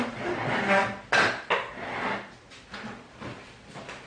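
Handling noise as the recording camera is moved and propped up on a bathroom counter: rustling, with a sharp knock a little over a second in, another soon after, and a few lighter clatters of objects being set down.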